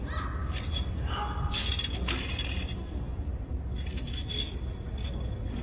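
A wushu spear routine: a low thump just after the start, then several short swishes and rattles as the spear is swung and shaken, with a few brief squeaks between them.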